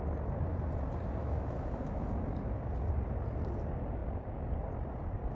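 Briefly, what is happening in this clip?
Steady rumbling noise of wind on the microphone, with a few faint clicks.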